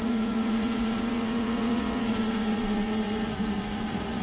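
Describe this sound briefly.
Sport motorcycle engine heard from onboard while lapping a race track.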